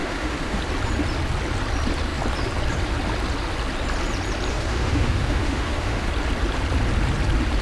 Klein Wall, Grünheide - river Löcknitz flow
river Löcknitz flow
(SD702, MKH8020 AB)
Grünheide (Mark), Germany, April 2016